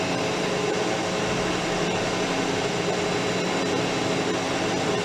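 Metal lathe running steadily at a slow spindle speed during a threading scratch pass: a constant machine hum with several steady tones.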